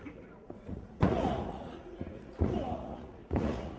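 Three loud impacts on a wrestling ring's canvas, the first the loudest, coming a second or so apart. Each one is followed by crowd yelling.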